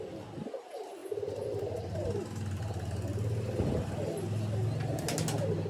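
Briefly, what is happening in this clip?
Several highflyer pigeons cooing continuously, the coos overlapping one another, with a couple of brief sharp clicks.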